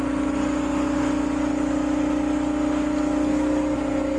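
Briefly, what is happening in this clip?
Volumetric concrete mixer truck running, a steady engine and hydraulic drone with a constant hum.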